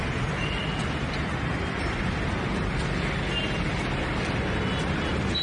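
Steady outdoor street noise: a low rumble of wind buffeting the microphone mixed with distant city traffic, with a few faint brief high tones.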